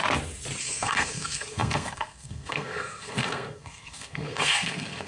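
Plastic DVD case being handled: a few light clicks and taps as it is closed and turned over, with a soft rustle about four and a half seconds in.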